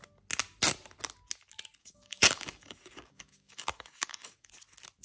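Thin clear plastic sleeve crinkling and crackling as a photo card is worked loose and slid out of it, in irregular crackles with the loudest about a second and about two seconds in.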